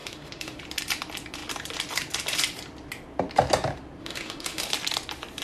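Thin plastic packaging crinkling as it is handled and pulled open by hand, a run of short, irregular crackles, with a heavier bump about three and a half seconds in.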